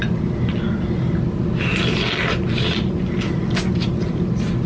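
King crab claw being picked apart by hand, with a rustling crackle of shell and meat about two seconds in, then a few sharp clicks and wet bites as the meat is eaten near the end.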